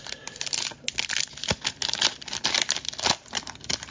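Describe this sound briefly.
Foil-lined trading card pack wrapper being torn open and crinkled by hand: an irregular crinkling and crackling of thin foil, with a few sharper snaps.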